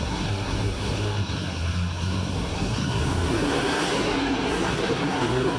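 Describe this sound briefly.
Max-D monster truck's supercharged V8 engine running loudly as the truck drives across the dirt.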